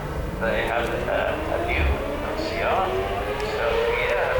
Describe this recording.
the steve henshaw gold cup 2022 ... sidecar practice ... dpa 4060s on t'bar on tripod to zoom f6 ...